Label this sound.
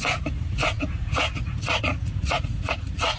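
frying oil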